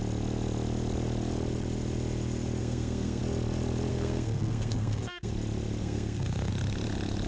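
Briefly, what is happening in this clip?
Bashan 250 quad's single-cylinder four-stroke engine running under way, heard from the rider's seat.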